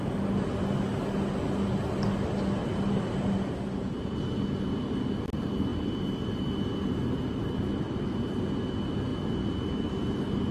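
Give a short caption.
Shinkansen bullet train at a station platform.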